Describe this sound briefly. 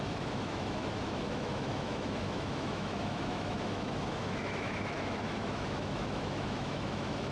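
Steady rushing ambient noise of a station platform, with a low hum underneath.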